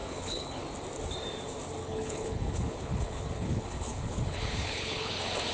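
Wind buffeting the microphone in uneven gusts, a low rumble.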